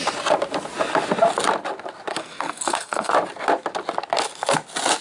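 A toy's plastic blister pack and cardboard backing card being pulled and torn open by hand: irregular crinkling and crackling of plastic with tearing card.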